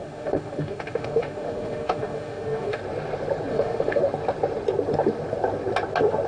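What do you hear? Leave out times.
Underwater hockey heard through an underwater camera: a steady, muffled underwater rush with frequent, irregular sharp clicks and knocks from the play on the pool floor.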